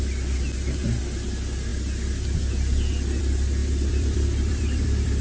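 Safari game-drive vehicle's engine idling: a steady low rumble.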